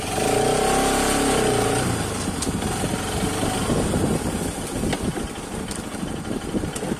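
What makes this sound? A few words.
motorcycle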